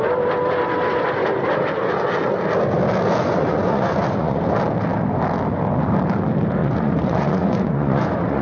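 Pratt & Whitney F135 turbofan of an F-35A Lightning II jet in flying display, a steady loud jet roar with a crackle running through it.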